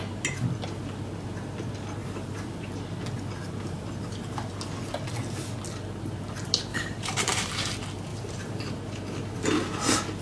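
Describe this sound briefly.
Chewing and crunching of food at close range, with scattered short clicks of a metal fork against a plate.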